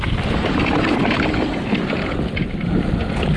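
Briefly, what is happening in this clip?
Mountain bike riding down a dirt singletrack: a steady rush of wind on the microphone with tyres rolling over dirt and frequent short clicks and knocks as the bike rattles over bumps.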